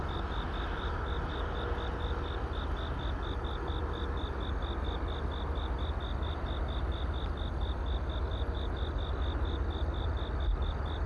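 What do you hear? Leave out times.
Insects chirping in a steady, rapid, evenly pulsing high trill, over a steady low rumble.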